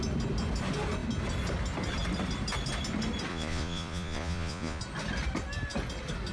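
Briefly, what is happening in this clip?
Steel passenger coaches rolling past close by: a steady low rumble of wheels on rail, with irregular sharp clicks as the wheels cross rail joints.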